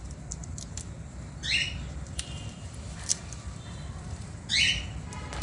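Rose-ringed parakeet giving two short squawks about three seconds apart, with light clicks and a flutter of its wings as it hops on the rim of a water cup.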